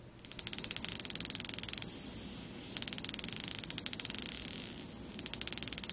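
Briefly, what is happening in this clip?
Homemade high-voltage negative ion generator sparking.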